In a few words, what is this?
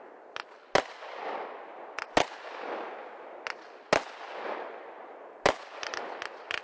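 firework cake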